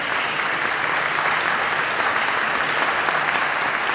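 Audience applauding steadily, a dense patter of many hands clapping, welcoming a speaker to the lectern.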